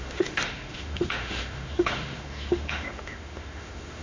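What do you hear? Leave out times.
A few drawn-out animal calls in the background.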